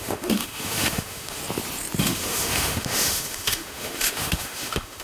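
Snow shovel scooping loose snow and tipping it into a plastic crate: a run of crunches and scrapes.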